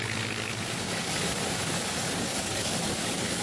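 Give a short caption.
An antique pull-type combine and its tractor running steadily in the field.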